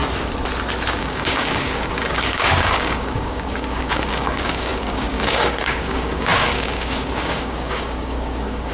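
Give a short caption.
Plastic wrapping crinkling and tearing as a hardcover book box set is unwrapped and handled, with three sharp knocks of the box and books.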